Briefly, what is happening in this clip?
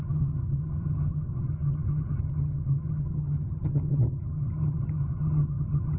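Steady wind and road noise on a handlebar-mounted GoPro on a road bike riding at about 22 to 30 mph: a constant low rumble with a faint hum above it.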